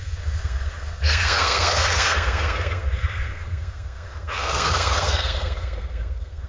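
Loose seashells crunching and clattering underfoot on a floor covered in them: three long crunching bursts about three seconds apart, over a steady low rumble.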